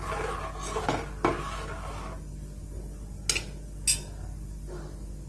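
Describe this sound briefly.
A slotted spatula stirring vegetables in a pan of water, scraping and knocking against the pan.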